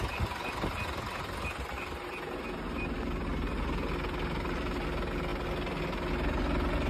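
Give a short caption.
UD Trucks 10.8-litre inline-six diesel engine running with a clattering idle.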